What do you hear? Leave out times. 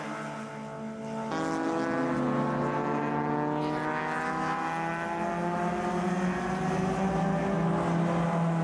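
Engines of a pack of race cars revving hard, several at once. The pitch climbs through each gear and drops at each shift, over and over.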